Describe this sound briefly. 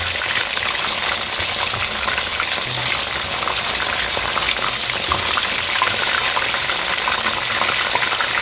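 Battered chicken wings deep-frying in hot oil in a pot: a steady sizzle thick with small crackles and pops, with a wire utensil stirring the pieces through the oil.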